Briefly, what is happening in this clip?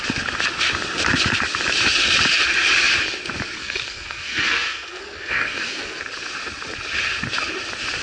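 Skis scraping and carving over a tracked, groomed piste. The hiss swells with each turn and eases between them, with short crackles of hard snow.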